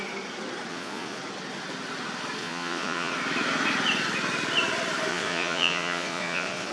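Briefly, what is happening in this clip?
Outdoor ambience.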